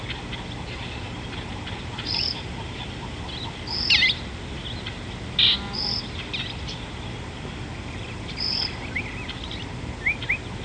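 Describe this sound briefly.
Insects and birds calling.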